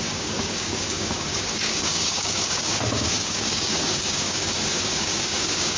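Battered green chillies (mirchi bajji) deep-frying in hot oil, a steady sizzle and crackle, with one dull knock about three seconds in.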